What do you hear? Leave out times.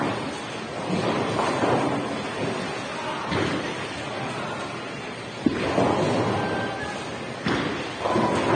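Bowling alley din: bowling balls rumbling down the wooden lanes and pins crashing in repeated swells, with a few sharp knocks.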